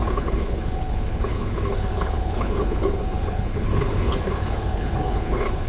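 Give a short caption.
A powered net hauler and the boat's engine running steadily as a fishing net is hauled aboard, with a low rumble, a steady whine and water splashing off the net.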